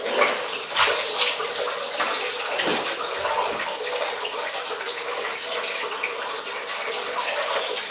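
Water running from a tap into a plastic bucket, with a few brief splashes as a plastic dipper is worked in the water.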